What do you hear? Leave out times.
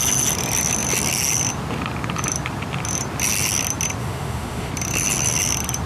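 Small ice-fishing spinning reel cranked in about five short spurts, its gears giving a high, even whir each time as a hooked fish is reeled up through the hole.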